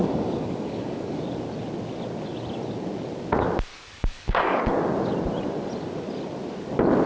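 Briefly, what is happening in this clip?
Explosions: a continuous fading rumble.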